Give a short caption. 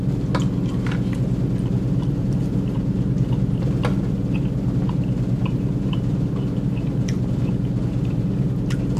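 A plastic fork scraping and clicking in an aluminium foil pan, with eating sounds, as scattered short clicks over a steady low hum.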